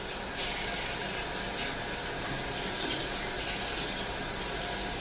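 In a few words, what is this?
water tap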